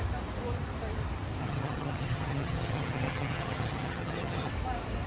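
Busy city street ambience: steady traffic noise with a heavy low rumble, and scattered snatches of passers-by talking.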